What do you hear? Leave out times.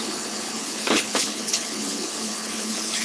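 A wooden spatula knocking against an aluminium pot of coconut milk and rice.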